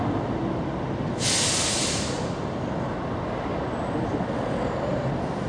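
A sudden hiss starts about a second in and fades out over about a second, over a steady low rumble.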